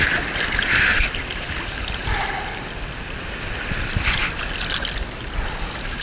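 Sea water lapping and splashing right at a camera held at the surface, with a few soft splashes from a swimmer's arm moving through the water.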